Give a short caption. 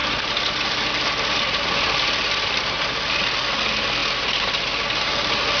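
Engine of a small plough vehicle running steadily under load as its front-mounted steel snow plough blade pushes snow along a tarmac drive.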